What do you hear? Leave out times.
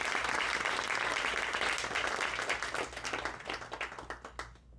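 Audience applauding.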